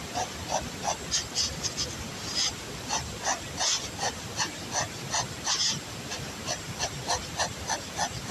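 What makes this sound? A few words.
pen on paper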